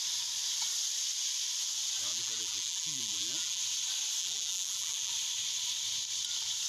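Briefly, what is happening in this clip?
Sliced onion, sweet peppers and scallion frying in a little oil in a metal pot over a wood fire.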